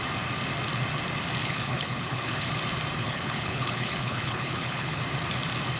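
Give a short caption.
Thin slices of beef sizzling on a round lava stone plate over a gas burner: a steady frying hiss with a few faint crackles. The plate is now hot enough to sear the meat.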